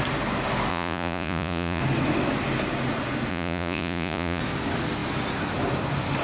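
Steady low background rumble, with a few faint light clicks as toy cars are handled in a tub of soapy water.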